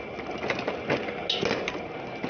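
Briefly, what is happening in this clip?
Automatic wire-forming machine bending steel wire into belt buckle frames, running with rapid, repeated metallic clacks over a steady tone.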